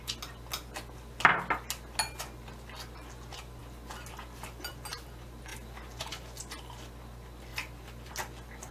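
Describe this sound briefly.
Chopsticks tapping and clinking against a small dish as a piece of sushi is picked up and dipped, in scattered light clicks.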